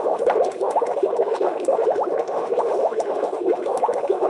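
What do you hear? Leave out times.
Aquarium water bubbling steadily, a dense, even stream of small bubbles popping.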